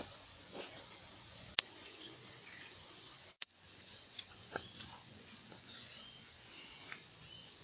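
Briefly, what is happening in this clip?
A steady, high-pitched insect chorus trilling without a break, with faint small clicks scattered over it.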